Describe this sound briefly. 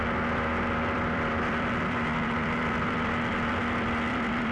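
Extreme Flight MXS 64-inch radio-control aerobatic plane's motor and propeller running at a steady throttle, heard from the plane's onboard camera together with airflow noise.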